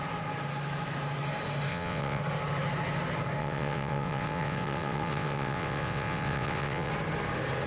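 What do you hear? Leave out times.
Diesel train passing.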